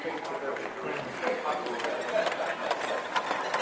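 Chatter of voices in a hall over a long model goods train of wagons rolling past on the track, its wheels giving a run of irregular short clicks that come thicker in the second half.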